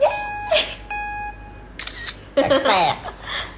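A party horn blown in two short, steady, single-pitched toots, the second a little longer, among cheering and chatter.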